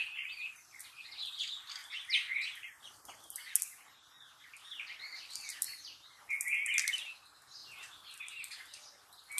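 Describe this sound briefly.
Small birds chirping and calling on and off throughout, in short repeated notes.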